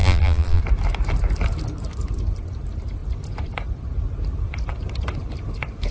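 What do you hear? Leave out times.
Hedgehog drinking from a bowl.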